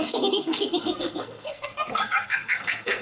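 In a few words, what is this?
laughter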